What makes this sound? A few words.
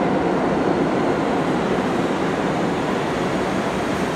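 subway train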